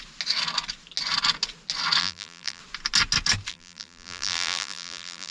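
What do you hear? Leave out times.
Knife blade scraping birch bark into curls in quick repeated strokes.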